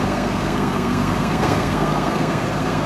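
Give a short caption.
JCB backhoe loader's diesel engine running steadily while its backhoe digs, with a steady high whine over the engine note.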